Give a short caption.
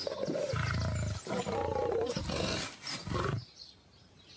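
Big cat growling and roaring.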